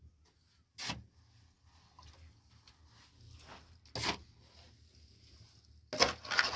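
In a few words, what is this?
mixing tool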